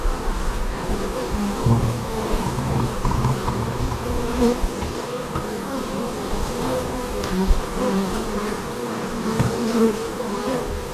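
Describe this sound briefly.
Honeybees buzzing at the hive entrance: many wingbeats overlap in a steady hum, and single bees swoop up and down in pitch as they fly close past. A few short low thumps break through.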